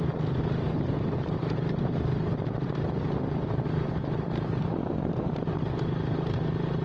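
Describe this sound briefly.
A motor vehicle's engine running while travelling along a road.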